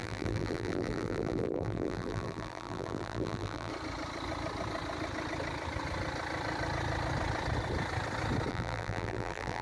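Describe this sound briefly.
Car engine idling steadily.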